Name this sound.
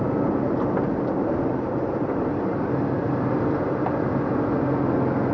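truck engine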